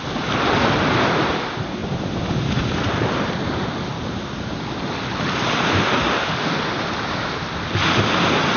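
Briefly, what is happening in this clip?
Small ocean waves breaking on a sandy beach and washing up the sand.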